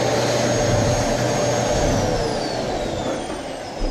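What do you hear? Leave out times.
Vacuum cleaner running steadily, cleaning up aluminium drill shavings.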